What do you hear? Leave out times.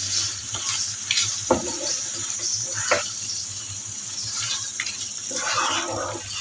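Chicken in a thick yogurt-and-cream gravy sizzling in a frying pan while a spatula stirs it, with frequent scrapes and knocks against the pan.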